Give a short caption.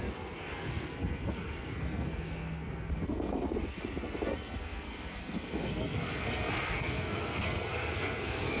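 Jet airliners on final approach passing low overhead.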